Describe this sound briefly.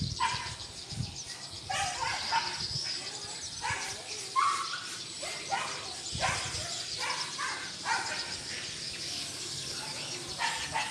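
Dogs barking, many short barks one after another, with a few low thumps in between.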